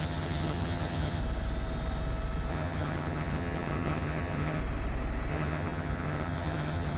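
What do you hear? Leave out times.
Tour helicopter in cruise flight heard from inside the cabin: a loud, steady rotor and engine rumble with a faint steady whine above it.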